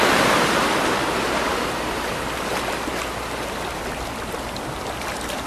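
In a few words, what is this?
ship wake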